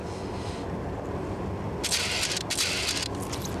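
Steady low rumble of a small powerboat's engine, with wind buffeting the microphone. About two seconds in, a second or so of hissing, crackling noise rides on top.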